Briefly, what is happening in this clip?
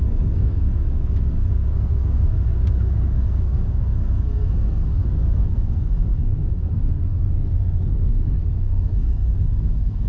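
Inside the cabin of a Mazda Autozam AZ-1 on the move: the mid-mounted three-cylinder engine's low rumble mixed with road noise, holding steady with no marked revving.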